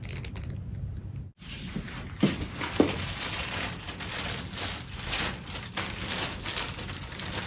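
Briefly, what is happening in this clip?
Clear plastic wrapping crinkling and tearing as a boxed metal plaque is unwrapped and handled.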